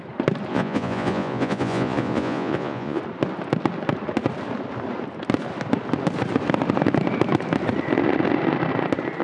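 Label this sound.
fireworks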